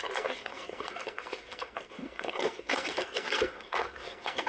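Cardboard toy box being handled and turned over: scattered light clicks, short scrapes and rustles of cardboard and its insert.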